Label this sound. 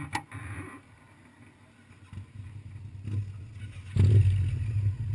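motorcycle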